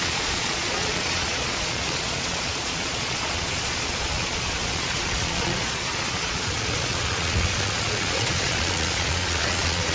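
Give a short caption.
Hail and rain falling steadily on a concrete balcony, a continuous even hiss.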